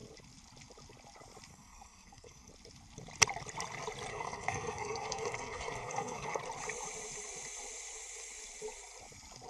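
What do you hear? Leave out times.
Scuba regulator exhaust bubbles heard underwater.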